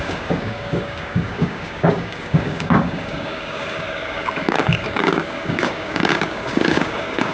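Goats moving and nibbling right at the camera: a string of irregular knocks, clicks and scuffs. They are sparse at first and come thick and loud for the last three seconds.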